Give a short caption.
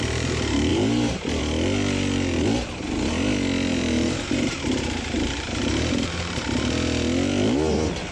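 Beta enduro motorcycle engine revving up and down repeatedly under load on a steep rocky climb.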